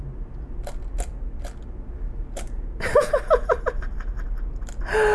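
Hard plastic Hello Kitty Happy Meal figure clicking and clacking several times as its head is pushed down to flap its cape. A short vocal sound comes about two and a half seconds in, and a longer breathy vocal sound, gently falling in pitch, comes near the end.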